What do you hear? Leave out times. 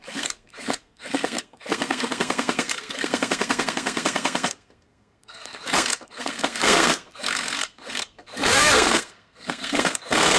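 Twin-rotor model Wankel rotary engine, built from two O.S. 49-PI II glow engines, being cranked by an electric drill. It fires in short bursts of rapid popping and stalls several times.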